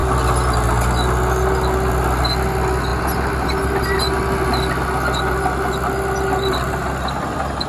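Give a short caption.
The diesel engine of a Komatsu D31P crawler bulldozer working steadily under load, with light regular ticking over the drone.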